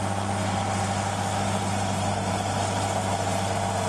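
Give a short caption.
Case IH Quadtrac tracked tractor's diesel engine running steadily under heavy draught load, pulling a cultivator with tines working 16 inches deep. A low, even hum with a constant rushing noise over it.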